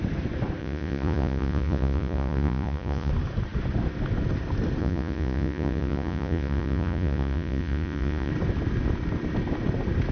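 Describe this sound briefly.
Barton Volcano 50cc moped riding at a steady pace, its small engine humming under heavy wind buffeting on the microphone and the rumble of tyres on a loose gravel road surface.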